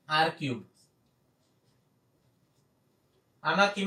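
A man's voice speaking briefly at the start, then a pause of near silence, and speech again near the end.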